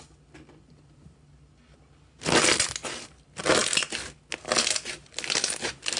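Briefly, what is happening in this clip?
Slime being handled, in three parts. First, blue slime is pressed through a metal wire grid, giving runs of crackles and pops after a quiet start. After a cut, pink crunchy bead slime is sliced with a knife and crackles softly.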